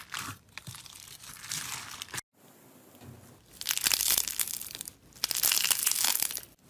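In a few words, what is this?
slime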